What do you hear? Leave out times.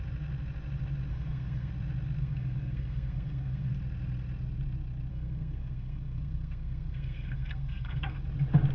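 Land Rover Defender 90 engine running steadily as the truck creeps along a snowy trail, with occasional scrapes and knocks, typical of brush brushing against the body.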